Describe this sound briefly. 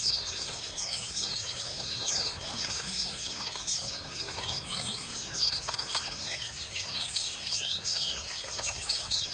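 A flock of many white-eyes (pleci) chirping together in a dense, continuous chorus of short, high twittering notes. This is an 'ombyokan' recording, played to caged pleci to set them singing.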